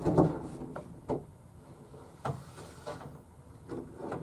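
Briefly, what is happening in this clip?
Household handling sounds: a run of light knocks, clicks and rustles as someone moves things at a dresser and about the room.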